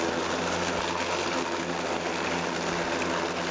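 EGO LM2130 56-volt cordless electric lawn mower running at a steady hum, its blade shredding a thick layer of dry leaves with a constant rushing hiss. The motor goes right through the leaves without straining.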